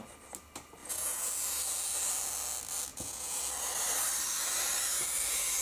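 Handheld glass cutter scoring a sheet of picture-frame glass along a metal straightedge: a steady, high hiss from about a second in, after a few light clicks.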